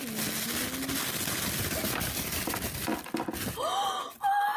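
Crinkling and rustling of a toy figure's white wrapping being pulled open by hand. Near the end comes a high, drawn-out excited vocal sound.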